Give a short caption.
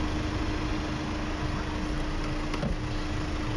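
Automatic car wash heard from inside a car rolling out of the bay: a steady hum with a few light clicks.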